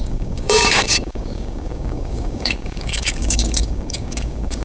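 Metal tongs moving soaked, softened dried red chiles from a pot into a glass blender jar: soft wet handling with light clinks of metal on glass and pot, and one louder brief noise just under a second in.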